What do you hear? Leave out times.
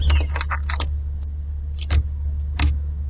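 Wild songbirds chirping and calling throughout, with runs of quick repeated notes, over a steady low hum. A few sharp knocks break in.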